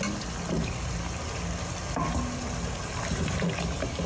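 Raw potato chunks tumbling from a steel bowl into a pot of simmering curry sauce, then a wooden spoon stirring them in, with scattered soft knocks against the pot, the sharpest about two seconds in, over a steady low hum.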